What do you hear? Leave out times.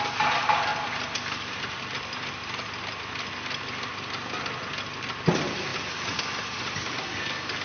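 LPG bottling plant machinery running: a steady hiss of escaping gas or air.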